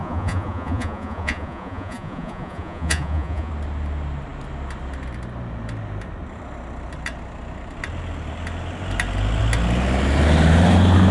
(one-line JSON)
{"title": "Brussel, Belgium - Brussels street", "date": "2018-08-25 10:30:00", "description": "Water falling into a gutter, and cars driving on the cobblestones.", "latitude": "50.84", "longitude": "4.34", "altitude": "20", "timezone": "GMT+1"}